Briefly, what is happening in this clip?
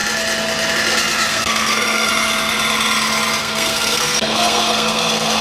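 Stationary band saw running steadily, its blade cutting through thick blocks of dried tree-stump wood, with a constant motor hum under the hiss of the cut.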